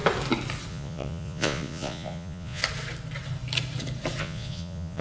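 Light, irregularly spaced taps and clicks, about a dozen in all, over a steady low hum of room tone.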